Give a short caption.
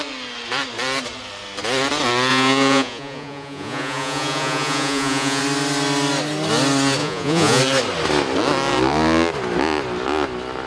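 Snow bike engines, dirt bikes on ski-and-track conversions, revving up and down over and over, the pitch rising and falling with the throttle. The sound is broken by several abrupt cuts.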